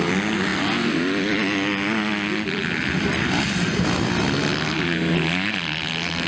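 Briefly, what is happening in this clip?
MX2 motocross bikes racing: their engines rev up and down with the throttle through jumps and turns, the pitch rising and falling continuously.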